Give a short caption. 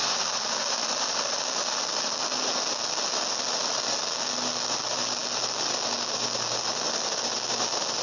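Steam hissing steadily from a small brass valve on a hand-built model steam boiler, venting a jet to air.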